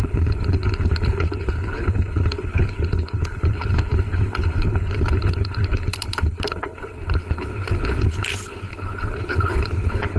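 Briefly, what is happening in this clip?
Mountain bike ridden over a rough grassy dirt trail, heard from a camera on the rider or bike: a steady low rumble of wind and riding noise on the microphone with frequent rattles and knocks from the bike over bumps.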